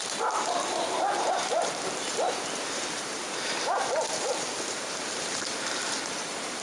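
A dog barking in two runs of quick short barks, the second run about three and a half seconds in, with faint crackling of dry leaf litter.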